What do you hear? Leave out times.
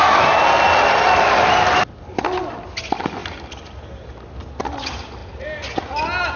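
Tennis rallies on a hard court: repeated racket strikes on the ball.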